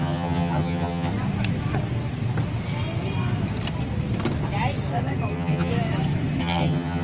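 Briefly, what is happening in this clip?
Street ambience: several people talking at once over a steady low rumble, with a few light clicks.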